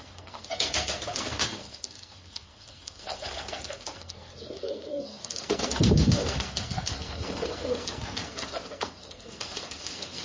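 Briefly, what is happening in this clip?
Domestic pigeons cooing on and off, low wavering calls. Three short, loud rustling bursts break in.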